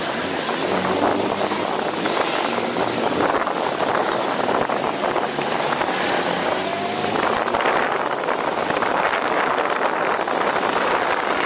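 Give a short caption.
Motorcycle riding along a road, its engine running under heavy wind noise on the bike-mounted microphone.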